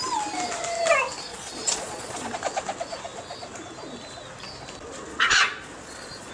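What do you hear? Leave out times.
Birds calling.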